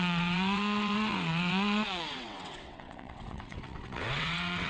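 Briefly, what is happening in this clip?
Two-stroke chainsaw running at high revs, its pitch wavering.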